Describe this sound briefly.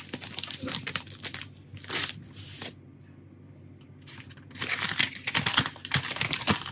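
Hands taking a phone apart.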